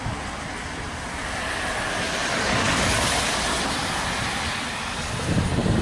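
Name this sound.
road traffic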